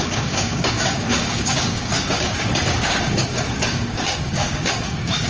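Passenger train rolling slowly through a station, heard from an open carriage doorway. The diesel locomotive's engine rumbles steadily, and the wheels click irregularly over rail joints and points.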